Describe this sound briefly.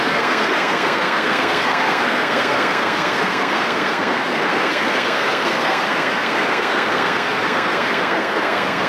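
Shallow river running over a stony bed: a steady rush of moving water.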